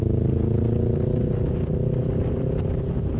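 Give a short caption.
Motorcycle engine running at a steady cruise over wind noise on the microphone.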